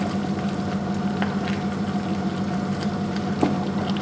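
Thick cream-and-cheese alfredo sauce simmering in a pan over a low flame, with faint scattered pops of bubbles over a steady low hum.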